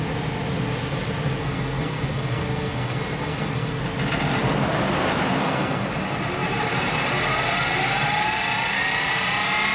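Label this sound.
CNC spindle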